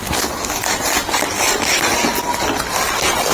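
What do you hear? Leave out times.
Knife slitting open a plastic courier mailer bag: irregular scratchy crackles and rustles of the plastic as the blade and hands work along the edge.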